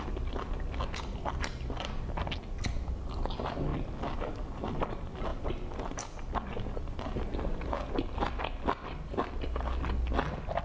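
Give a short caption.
Close-miked chewing and biting of pan-fried dumplings. Many quick, irregular clicks and smacks come from the mouth throughout.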